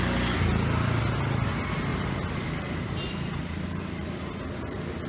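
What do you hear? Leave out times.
Steady street traffic noise.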